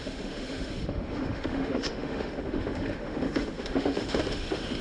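Mountain bike rolling over a dirt trail: a steady low rumble of tyres and wind on the microphone, with scattered clicks and rattles from the bike over bumps.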